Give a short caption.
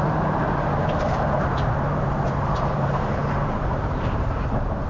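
Double-decker bus in motion, heard from on board: steady engine and road noise with scattered rattles and clicks.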